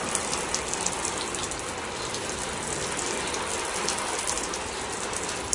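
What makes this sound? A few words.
hose spray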